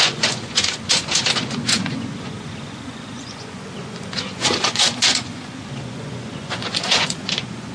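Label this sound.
gravel footsteps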